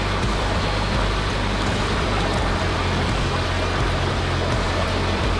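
Steady rush of a shallow river flowing over stones, with a low rumble underneath.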